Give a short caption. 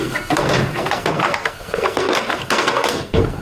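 Clatter and knocks of a Jeep Wrangler JK's hood and plastic snorkel body being handled as the snorkel is offered up to the freshly cut hood opening.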